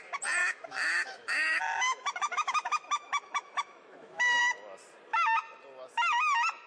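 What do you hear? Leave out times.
Ketner mouth-blown goose call imitating geese.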